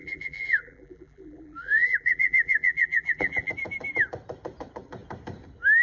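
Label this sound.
human whistle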